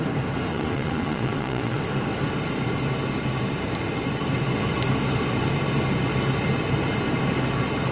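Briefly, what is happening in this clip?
Steady drone of a car running, heard from inside the cabin: a low hum with a held ladder of even tones.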